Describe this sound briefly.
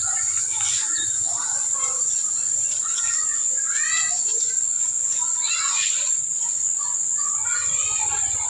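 Outdoor garden ambience: scattered bird chirps over a steady high-pitched insect drone, with a low background rumble.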